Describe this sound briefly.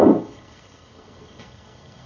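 Small parts of a Ford 2N front-mount distributor being handled and fitted by hand.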